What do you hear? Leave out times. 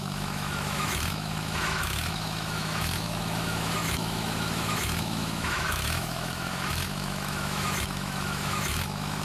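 Heavy vehicle engine sound running steadily.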